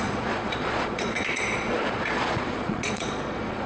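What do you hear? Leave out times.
A spanner clinking on the milling machine vice's side screws as they are locked down in half turns: scattered sharp metallic clicks and taps, some ringing briefly.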